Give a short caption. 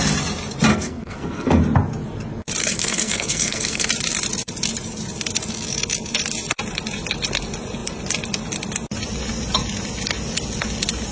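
Food-preparation handling sounds: scattered clicks, taps and scrapes of snail shells and utensils being handled, over a steady low hum.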